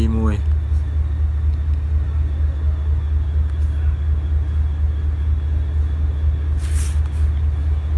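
A steady low hum, with a short hiss about six and a half seconds in.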